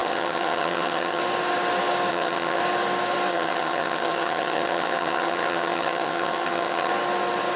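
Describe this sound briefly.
Drum sander driven by a drill press.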